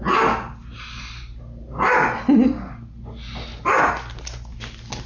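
A dog barking three times, about two seconds apart.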